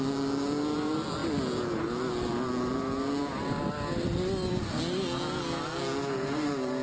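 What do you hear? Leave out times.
Several small two-stroke moped engines racing at once, their pitches overlapping and rising and falling as they rev up and back off.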